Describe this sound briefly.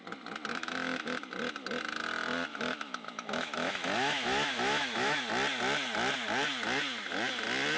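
Husqvarna top-handle arborist chainsaw's two-stroke engine being pull-started.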